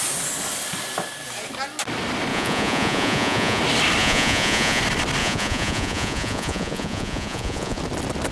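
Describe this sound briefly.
Regional train running, heard from inside an N-Wagen passenger coach with its window open.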